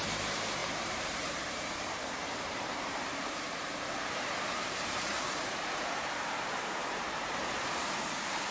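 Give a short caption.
Road traffic: cars passing one after another, each swelling and fading over a steady low engine hum.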